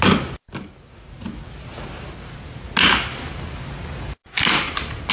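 Wooden toy salad pieces dropped into a plastic bowl: a few short knocks and clatters, the loudest about three seconds in and a quick cluster near the end.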